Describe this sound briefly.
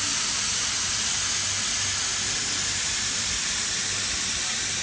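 Steady hiss of a compressed-air spray gun spraying activator over a hydrographic print film floating on the water of a dip tank, which readies the film for dipping.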